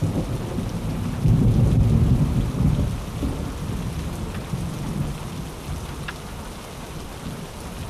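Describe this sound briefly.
A thunderstorm: steady rain hiss with rolling thunder.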